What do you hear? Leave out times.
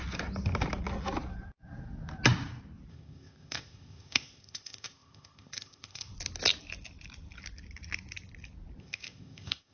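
Eggs being cracked on a metal bowl and dropped in, with the clear plastic egg tray crinkling as eggs are taken out: a series of sharp cracks and taps among rustling.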